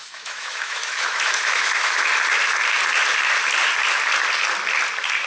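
Audience applauding, swelling over the first two seconds, holding steady, then dying away near the end.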